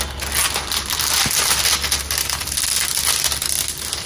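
Plastic-covered diamond painting canvas being handled and smoothed flat, its plastic film crinkling and rustling in irregular bursts, with a short sharp click near the end.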